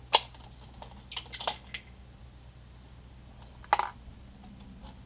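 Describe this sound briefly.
Clicks and knocks of a bolt-action rifle being handled on a shooting bench.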